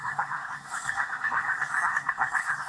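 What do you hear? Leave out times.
A steady, dense chorus of fast trilling calls from many small animals, with faint short chirps now and then above it.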